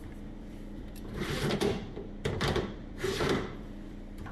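Three short knocks or clunks, about a second apart, over a faint steady low hum.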